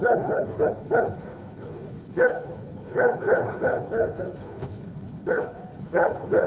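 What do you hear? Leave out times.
Dogs barking in a shelter kennel block, in long dense stretches broken by a few short pauses.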